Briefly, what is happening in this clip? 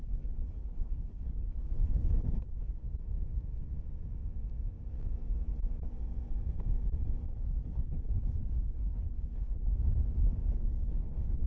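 Loud, steady wind buffeting over the microphone of a motorcycle at cruising speed, with the Kawasaki Ninja 250's parallel-twin engine humming at a constant pitch underneath.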